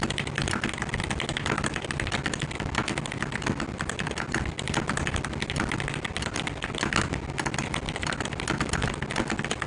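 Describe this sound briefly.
Typing on a GMMK Pro mechanical keyboard fitted with Everglide Aqua King linear switches.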